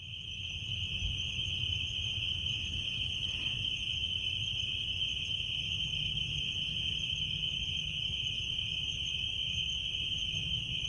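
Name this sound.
crickets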